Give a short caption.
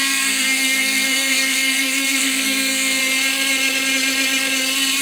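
Black & Decker rotary tool with a soft cloth polishing bit, running at a steady whine while buffing polish into the back of a metal watch case.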